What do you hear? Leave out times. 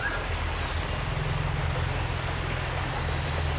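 Forest stream ambience: a steady hiss of flowing water over a low, steady rumble.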